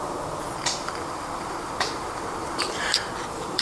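E-cigarette being drawn on and the vapour breathed out: a faint, steady hiss with a few soft clicks and two sharper clicks near the end.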